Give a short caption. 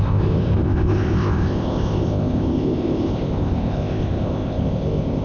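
Steady road traffic noise from cars and a box truck passing close by in the next lane, heard from a bicycle riding alongside.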